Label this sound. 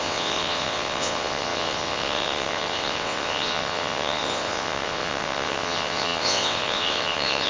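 birds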